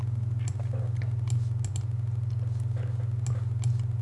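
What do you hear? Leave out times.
Scattered computer mouse clicks, single and in quick pairs, over a steady low hum.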